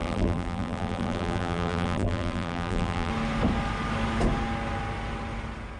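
A DAF XF truck's diesel engine running steadily, with a light knock about every three quarters of a second. The sound fades out near the end.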